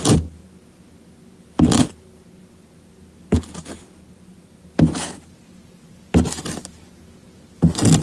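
Foley footsteps on a gritty surface: six slow, separate steps about a second and a half apart, each a short scuff, some with a double hit.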